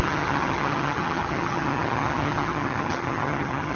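Steady rumble and hiss of city traffic on a snow-covered street.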